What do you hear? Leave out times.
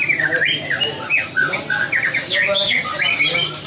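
Lovebirds chirping rapidly: many short, shrill chirps that sweep up and down in pitch.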